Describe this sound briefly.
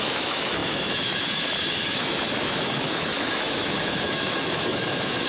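Zip-line trolley pulleys running along the steel cable.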